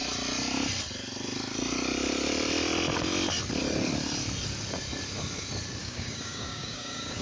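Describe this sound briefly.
Honda XR 250 Tornado's single-cylinder four-stroke engine running as the motorcycle is ridden.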